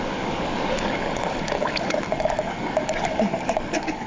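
Thick tomato soup poured from a plastic cup into a Jetboil cooking cup, with small gurgling glugs. This sits over a steady hiss, most likely the Jetboil's gas burner running to warm the soup.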